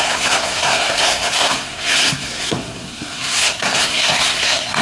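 Salt and pepper being ground over a pot with a hand-twisted mill: a dry rasping grind in quick repeated bursts, easing off for about a second midway before starting again, with a couple of light ticks.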